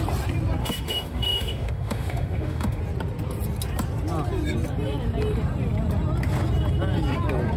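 A heavy knife chopping fish on a wooden log block: several sharp chops, most of them in the first half, over a steady low rumble and voices.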